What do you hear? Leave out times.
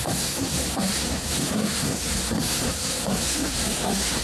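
Cardboard shipping box being cut open with a knife: the blade scraping along packing tape and cardboard.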